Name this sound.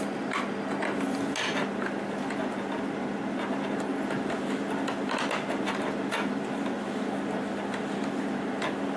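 Lego bricks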